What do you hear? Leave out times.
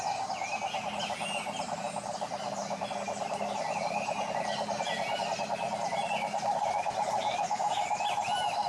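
Male cururu toad (Rhinella) calling.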